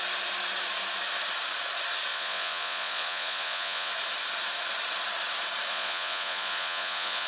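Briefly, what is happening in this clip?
Portable band saw in a bench stand cutting 3/4-inch square metal tube, a steady loud running noise.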